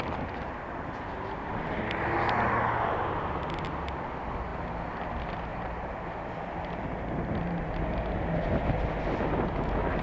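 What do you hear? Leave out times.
Road traffic, cars and a truck, passing close by a moving bicycle.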